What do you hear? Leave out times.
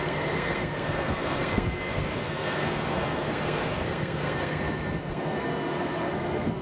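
Jet airliner engines running, a steady roar with a high, even whine on top.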